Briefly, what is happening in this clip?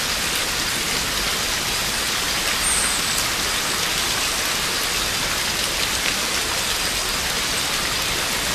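Steady rain-like hiss, even and unchanging.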